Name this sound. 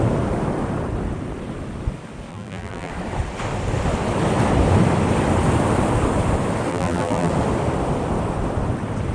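ocean waves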